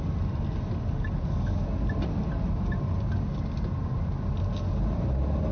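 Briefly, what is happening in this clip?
Steady low rumble of a car driving in city traffic: engine and road noise.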